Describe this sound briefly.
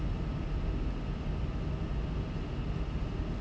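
Room tone: a steady low hum with a couple of faint, steady higher whines running under it.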